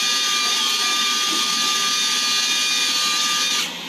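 Small electric motor driving the pistons of a 1/10-scale RC forestry tractor model, running with a steady high-pitched whine that cuts off suddenly near the end.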